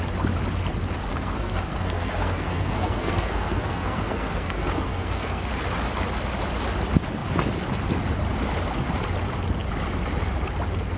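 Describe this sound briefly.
Wind buffeting the microphone over choppy sea water, a steady rushing noise with a deep rumble underneath.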